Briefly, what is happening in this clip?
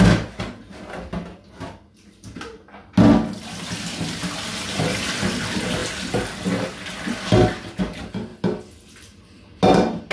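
Stainless steel cooking pot knocking against a steel kitchen sink.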